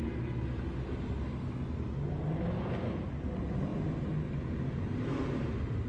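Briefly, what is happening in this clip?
Ford Mustangs driving past one after another, their engines and exhausts rumbling steadily.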